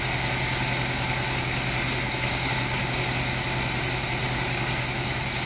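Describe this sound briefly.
Steady drone of a sand-pumping engine running continuously, under the rushing hiss of a high-pressure water jet blasting into wet sand.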